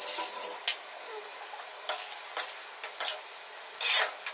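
A spatula stirring and scraping through thick sauce in a hot kadai, with repeated scrapes over a steady sizzle as a just-added cornflour slurry cooks into the gravy.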